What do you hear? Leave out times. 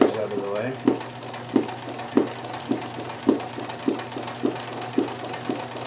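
Kenmore 158.1914 oscillating-hook sewing machine running fast, doing free-motion embroidery with no presser foot fitted: a steady motor hum with a regular knock of the needle and hook mechanism.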